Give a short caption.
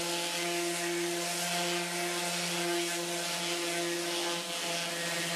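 Electric random-orbit sander running while it sands the shaft and grip of a wooden sassafras paddle, its motor giving a steady whine.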